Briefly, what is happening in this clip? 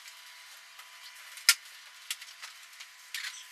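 Scattered clicks, knocks and rustling of the plastic casing of a mini-split indoor unit being handled and hung onto its metal wall mounting plate.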